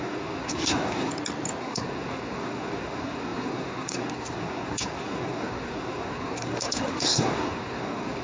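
Scattered sharp clicks of a computer mouse and keyboard, a few in quick runs, over a faint steady hum.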